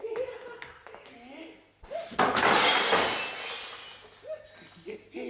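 A sudden loud crash on stage about two seconds in, fading over about two seconds, as a running actor stumbles and falls. Voices are heard before and after it.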